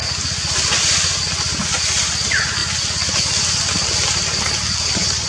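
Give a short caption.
Outdoor woodland ambience: a steady high hiss over a low hum.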